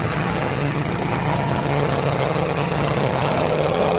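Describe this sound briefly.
Diesel pickup truck's engine revving hard and running at full throttle under load as it pulls a weight-transfer sled across dirt.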